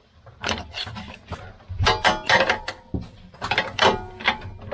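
Spark plug socket and wrench being fitted to a small petrol generator's spark plug: a run of sharp metallic clicks and clinks, a few of them ringing briefly.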